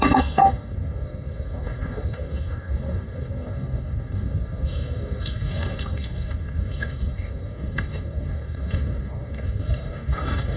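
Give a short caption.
Steady high-pitched chirring of insects throughout.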